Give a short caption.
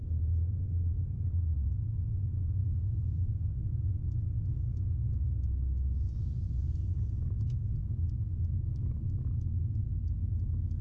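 Steady low rumble of a Mercedes-Benz A200 (W177) hatchback on the move, heard from inside the cabin: road and engine noise, with faint light clicks here and there.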